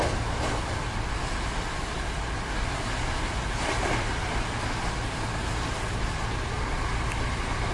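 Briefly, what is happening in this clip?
Hankyu 8000-series electric train running steadily at speed, a continuous rumble of wheels on rail over a constant low motor hum.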